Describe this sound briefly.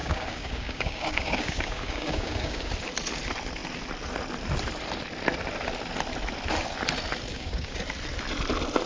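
Mountain bike descending a gravel trail: tyre noise on loose gravel with rattling of the bike and wind on the microphone.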